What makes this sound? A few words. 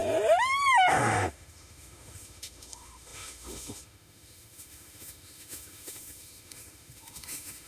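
deer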